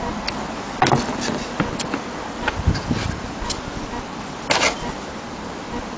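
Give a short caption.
Handling noise: a few sharp clicks and knocks as a small antique Willcox & Gibbs sewing machine head is turned over in the hand.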